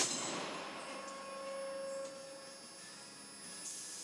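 A forge running with a steady rushing noise, and a single sharp metallic clank just after the start that rings on for about two seconds, as hot stock is handled with tongs at the forge.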